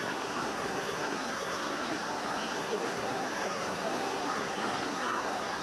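Shallow river water rushing over rounded stones and rocks, a steady, even rush.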